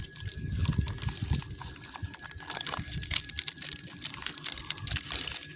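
Small plastic spice-mix sachets crinkling and rustling as they are handled, shaken and squeezed to empty masala powder into a bowl.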